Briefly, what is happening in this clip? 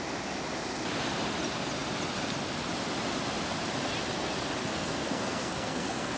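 River water rushing steadily over shallow rapids.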